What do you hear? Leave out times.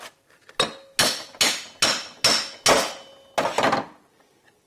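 A run of sharp metal knocks and clanks as a rusted axle-shaft U-joint is worked on the bench.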